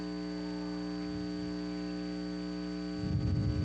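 Steady electrical mains hum, made of many level tones stacked together, with a brief low rumble about three seconds in.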